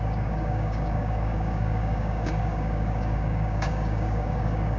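Kubota DC-105X rice combine harvester running steadily while harvesting, its diesel engine and threshing gear giving a constant low drone. Two faint clicks come about two and a half and four seconds in.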